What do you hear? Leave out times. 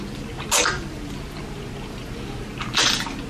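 A person slurping jjajangmyeon (black bean sauce noodles) off chopsticks.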